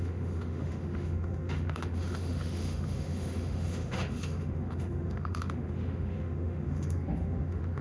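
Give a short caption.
A cat crunching dry kibble from a bowl, with small, irregular crunches and clicks. A steady low hum runs underneath.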